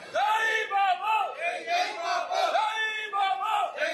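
A crowd of men loudly shouting political slogans, in short, arching shouted calls one after another.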